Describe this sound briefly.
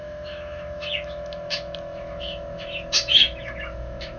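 Small electric air pump of an Aircase upper-arm blood pressure monitor running steadily as it inflates the arm cuff.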